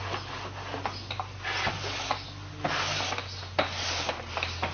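Small paint roller spreading wet contact cement across a plywood countertop, rubbing swishes about once a second with small clicks between strokes.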